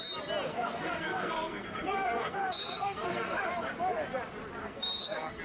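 Several men talking and calling out at once on an outdoor practice field, their chatter overlapping. A short, high steady tone sounds three times, about two and a half seconds apart.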